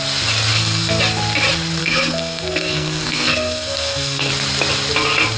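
Fried rice with vegetables and ketchup sauce sizzling in a hot pan as a spatula stirs and tosses it, with repeated scrapes and knocks of the spatula on the pan; one sharp knock comes near the end.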